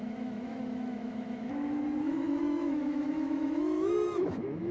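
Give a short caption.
Racing quadcopter's brushless motors and propellers whining, the pitch sliding up and down with the throttle.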